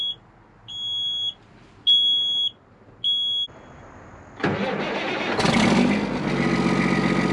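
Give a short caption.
Kenworth T800 semi truck being started: first a dash warning buzzer beeps in short high pulses with the ignition on.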